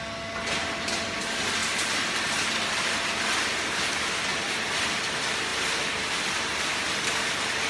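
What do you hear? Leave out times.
Fully automatic horizontal hydraulic baler running: a steady mechanical noise with a hum from its electric motor and hydraulic pump.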